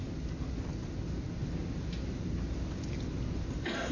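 Steady low rumble of room noise with a few faint clicks, and a short loud sound just before the end.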